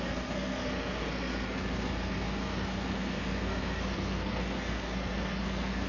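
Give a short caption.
A steady mechanical drone with a constant low hum and rumble, unchanging throughout.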